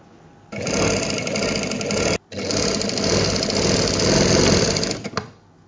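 Electric domestic sewing machine running as the neck facing is stitched on: two runs, the first from about half a second in, a brief stop, then a longer second run that ends shortly before the end.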